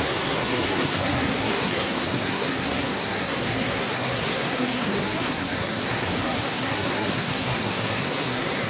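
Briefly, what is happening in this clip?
Waterfall: water rushing and splashing over rocks in a steady, unbroken rush of noise.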